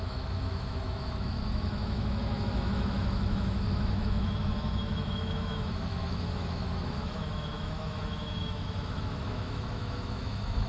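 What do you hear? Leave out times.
Hexacopter with six Sunnysky brushless motors and 13x6.5 carbon-fibre props, hovering and drifting overhead in flight.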